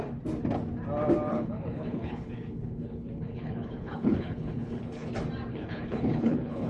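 Airport security checkpoint background: a steady low hum under voices and scattered clatter and knocks.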